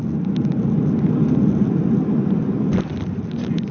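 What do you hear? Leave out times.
Cabin noise of a Boeing 737-400 on final approach: a steady, loud rush of its CFM56 jet engines and airflow heard through the cabin.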